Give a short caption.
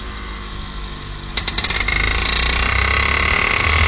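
IAME two-stroke kart engine heard from the onboard seat.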